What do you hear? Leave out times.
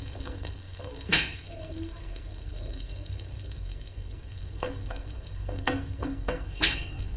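Egg dosa sizzling on a hot iron tawa while a spoon scrapes and spreads the egg over it. Scattered small taps and two sharp clicks stand out.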